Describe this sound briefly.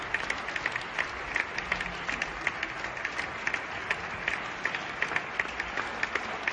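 Concert audience applauding.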